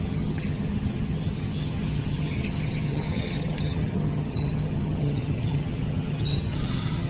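Steady low outdoor rumble of city-riverside ambience, with a string of short high chirps scattered through the middle.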